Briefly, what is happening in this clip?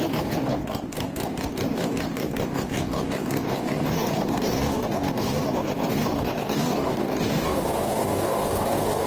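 Kawasaki Z1-based 1396cc six-cylinder engine with a 120-degree crank for even firing, running on the bench with no exhaust headers.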